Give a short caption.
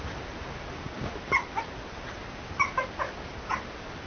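Young puppies squeaking and whimpering: many short, high little calls, scattered irregularly.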